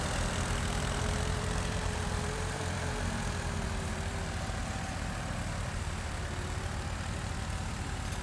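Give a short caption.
Massey Ferguson tractor's diesel engine running steadily under load while hauling a trolley heaped with sand through loose sand.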